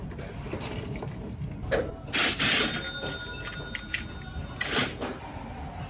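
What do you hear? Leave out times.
Water poured from a plastic pitcher into a drinking glass.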